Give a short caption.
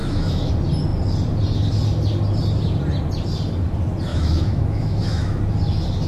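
Steady low hum of city traffic, with many small birds chirping over it in short, high, repeated calls.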